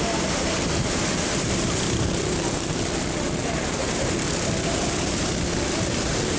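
Engines of several race cars running hard as a pack laps an oval track, their pitch wavering up and down as the cars pass.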